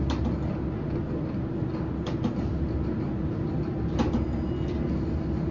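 Skill slot machine spinning against a steady room hum, with a sharp click about every two seconds.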